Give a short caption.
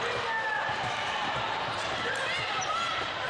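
Basketballs bouncing on a hardwood court among a crowd's chatter and shouts, with a few sharper knocks of the ball. The sound is from a large hall holding several games at once.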